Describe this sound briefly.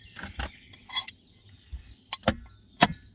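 Irregular knocks, clicks and rustling of things being handled and set down.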